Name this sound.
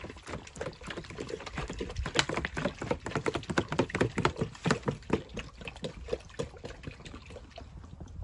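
pouring water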